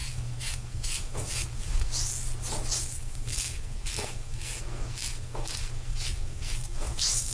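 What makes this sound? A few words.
safety razor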